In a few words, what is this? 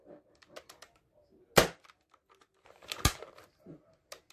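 dart blaster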